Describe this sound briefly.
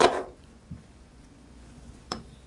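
Wooden spoon and chopsticks clicking against a ceramic bowl and a plastic food container: a few scattered light clicks.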